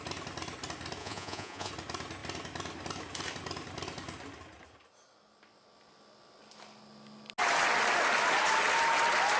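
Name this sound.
motorcycle engine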